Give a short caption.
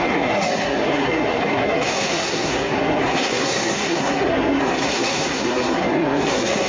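ICE 2 high-speed train moving slowly through the station, its wheels squealing and clattering on the rails.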